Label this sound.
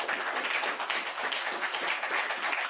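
applause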